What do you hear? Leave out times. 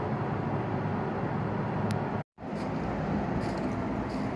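Steady rumbling vehicle noise, broken by three brief dropouts.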